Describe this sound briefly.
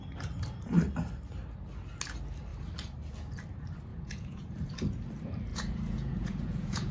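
Chewing and small mouth sounds from people eating rice and curry by hand, with fingers working rice on metal plates and scattered light clicks.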